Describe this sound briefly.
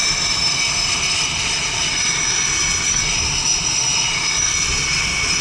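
F/A-18 jet engines running at full power on a carrier catapult.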